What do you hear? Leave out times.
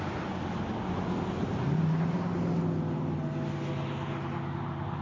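Diesel locomotives of an approaching freight train working under power, heard as a steady rumble with engine tones.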